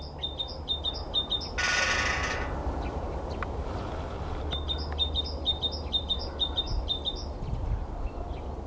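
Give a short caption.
Great spotted woodpecker drumming on a power-line pole.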